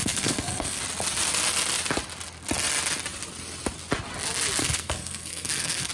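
Consumer fireworks going off: a dense crackling hiss with a dozen or so sharp bangs and pops at irregular intervals.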